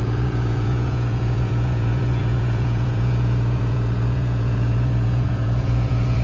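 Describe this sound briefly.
New Holland 3630 tractor's diesel engine running steadily at low speed.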